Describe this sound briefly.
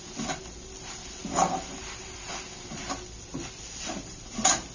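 Metal spatula scraping and knocking against a metal kadai as thick carrot halwa is stirred. The strokes are irregular.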